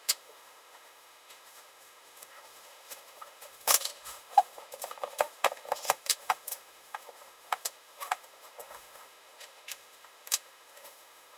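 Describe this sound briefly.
Fabric being fitted onto the wooden rollers of a cross-stitch scroll frame: scattered light taps, clicks and rustles as the wooden bars are handled on a cutting mat.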